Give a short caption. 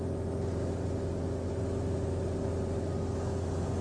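Grumman single-engine light plane's piston engine and propeller droning steadily at cruise, heard inside the cabin. It is loud, with a deep hum and a tone whose pitch never changes.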